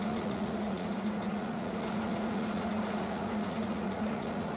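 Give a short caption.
Athens Metro Line 1 electric train running, heard from inside the carriage: a loud, steady mechanical noise with a constant low hum.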